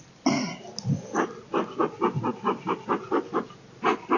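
Rapid rhythmic panting, about six breaths a second, after a brief sharp sound about half a second in.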